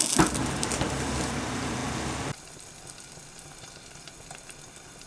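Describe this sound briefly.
Food frying in hot oil in a pan.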